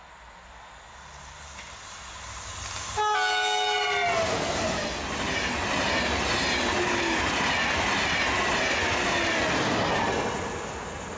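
TGV Duplex high-speed train approaching and passing at speed. It sounds one short horn blast about three seconds in, its pitch bending down as it arrives, then the rush of the double-deck trainset going by, fading near the end.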